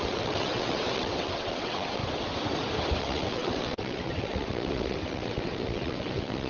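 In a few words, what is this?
river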